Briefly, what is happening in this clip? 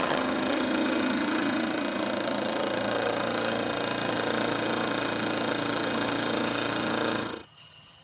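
Turret milling machine's cutter, head tilted to an angle, milling a bevel along the edge of a metal block.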